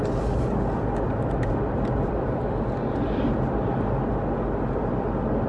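Steady road and engine noise inside a moving car's cabin, with a low even hum.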